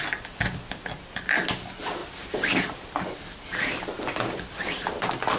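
Paracord being pulled through under and over other strands of cord on a Turk's head board with a metal fid: irregular rustling swishes of cord sliding against cord, with small clicks and taps.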